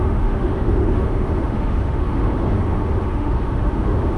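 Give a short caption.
Steady road noise inside a car cruising at highway speed: a low, even rumble of tyres and engine, with a couple of faint clicks.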